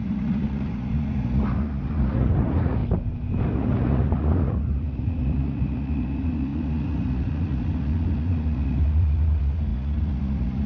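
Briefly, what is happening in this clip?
Motorcycle engine running at a steady pitch while riding a loose gravel road, heard from a helmet-mounted camera with wind noise on the microphone.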